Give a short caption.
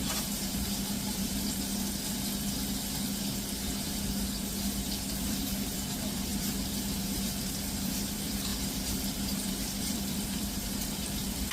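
Steady low hum and faint hiss of room tone.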